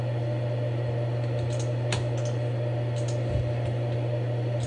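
A few scattered computer mouse clicks over a steady low hum.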